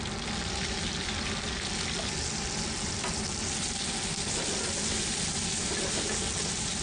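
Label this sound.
frying food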